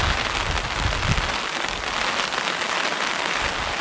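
Steady rain falling on a shallow river, an even hiss throughout. A low rumble on the microphone during the first second and a half.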